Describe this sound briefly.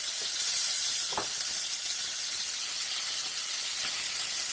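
Diced chicken breast sizzling in hot vegetable oil in a nonstick pot: a steady frying hiss.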